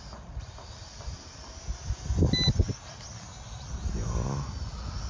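High, wavering whine of a small X3 Pioneer multicopter's motors and propellers flying overhead, its pitch shifting as the motors adjust. Wind buffets the microphone in low rumbles, hardest about two and a half seconds in.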